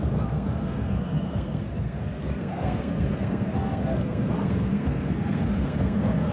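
Football pitch ambience in an empty stadium: faint, distant shouts and calls of players over a steady low background hum.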